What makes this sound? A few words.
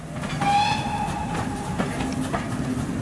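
train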